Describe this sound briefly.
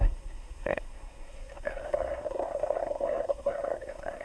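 Splashing and churning as a camera plunges under water.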